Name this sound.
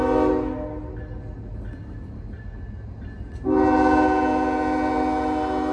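train horn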